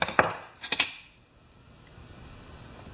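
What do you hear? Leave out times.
Scattered light metal clicks and clinks in small groups: small screws being picked up and set into the holes of a chainsaw gas tank cover.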